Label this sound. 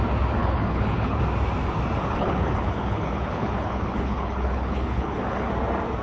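helicopter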